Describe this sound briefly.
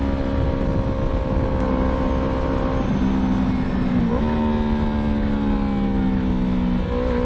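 Yamaha YZF-R3's parallel-twin engine running on the move, its pitch jumping and dropping several times as the gears change, over a steady low rush of wind noise.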